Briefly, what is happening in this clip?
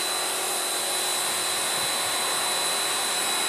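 Electric pressure washer motor and pump running as it feeds a snow foam lance.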